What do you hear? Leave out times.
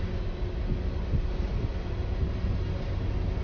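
Freight train cars (tank cars and a covered hopper) rolling past with a steady rumble of wheels on rail.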